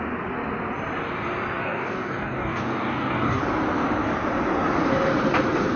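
Steady rumble of road traffic that slowly grows louder, with a few faint clicks.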